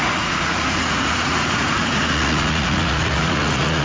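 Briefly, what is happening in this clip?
Diesel engines of heavy buses pulling slowly around a hairpin bend.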